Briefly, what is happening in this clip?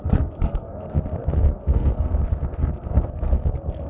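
Wind rumbling on the microphone of a moving camera, with scattered knocks and clatter.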